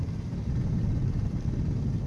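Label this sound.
vehicle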